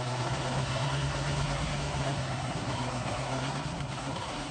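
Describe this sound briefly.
Saab 9-3's four-cylinder Ecopower turbo engine idling steadily, heard up close in the open engine bay. This is the running sound the owner puts forward as an engine problem.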